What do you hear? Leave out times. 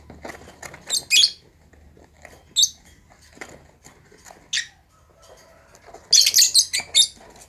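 Fischer's lovebird chirping.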